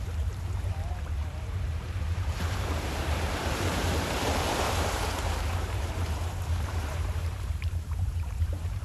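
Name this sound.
sea waves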